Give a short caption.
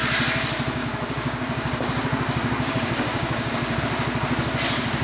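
Homemade table circular saw running steadily on its engine, the large blade cutting through firewood logs in several passes.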